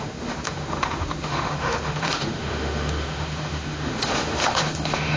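Felt-tip pen drawing on a cardboard tube: faint scratching with a few light clicks from handling the roll.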